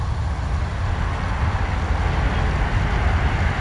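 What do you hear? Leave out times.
Train approaching, a low rumble with a rushing noise that grows steadily louder.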